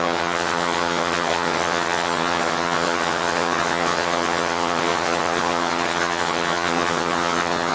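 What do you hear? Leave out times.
Shallow river water rushing over rock ledges and boulders in small rapids, a steady, even rush of whitewater.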